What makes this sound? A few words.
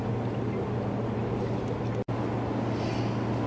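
machine hum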